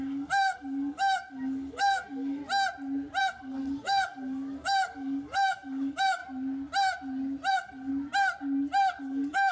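Siamangs calling: a low note alternating with a loud, higher whoop that rises and falls, repeated about twice a second and quickening near the end.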